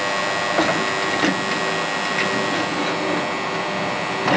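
Drill press running steadily, its small twist bit cutting into a thin curved sheet-metal scabbard fitting, with a few light clicks and a louder spell of cutting near the end.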